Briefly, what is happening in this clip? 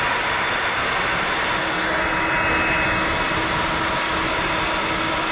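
CNC router spindle running while its bit engraves lettering into a grave-marker plate.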